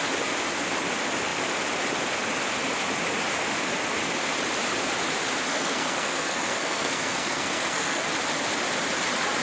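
Stream water rushing and churning over rocks in a small cascade, a loud, steady rush with no breaks.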